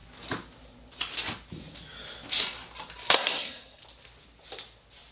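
A string of irregular light knocks and clatters from things being handled and moved, with one sharp, louder knock about three and a half seconds in.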